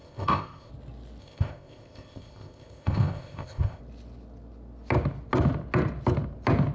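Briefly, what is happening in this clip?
Kitchen knife chopping fresh parsley on a wooden cutting board: a few scattered knocks.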